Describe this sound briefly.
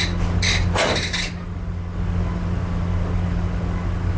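Railroad passenger coach in motion, heard from its open vestibule: a steady low rumble, with scattered sharp metallic clicks and knocks.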